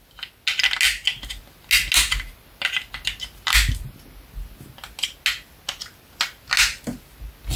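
AAA batteries and hard plastic parts clicking and tapping as they are fitted into a Playmobil toy car's battery-powered light module: a string of irregular sharp clicks, a few with a dull knock.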